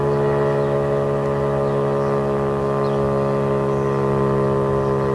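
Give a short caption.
Federal Signal STH-10 outdoor warning siren sounding a steady, chord-like wail during a test, its pitch sagging slightly as it goes on.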